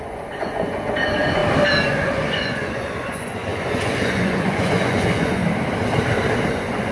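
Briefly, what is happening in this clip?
Amtrak passenger train, led by a Siemens ACS-64 electric locomotive, passing at speed: the sound swells as it arrives.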